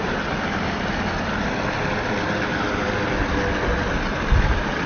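City street traffic: a motor vehicle's engine running steadily close by, with a brief low thump about four seconds in.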